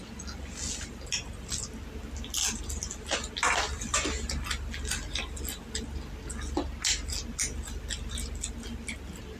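Close-miked chewing of soft rolled egg omelette: irregular wet mouth clicks and smacks, a few of them sharp.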